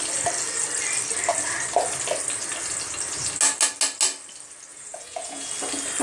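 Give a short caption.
Ghee melting and sizzling in a hot aluminium pressure cooker, a steady hiss with scattered light clicks.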